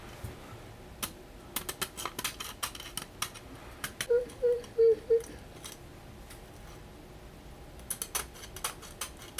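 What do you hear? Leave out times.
Scissors cutting window screen mesh: runs of short, crisp snips with pauses between the runs.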